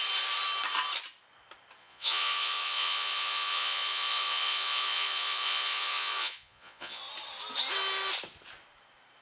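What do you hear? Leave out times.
Cordless drill spinning a lapping mandrel inside a cast-iron tappet bore of a Willys L134 engine block, lapping the bore to size so slightly oversize tappets will fit. A few clicks and knocks come first.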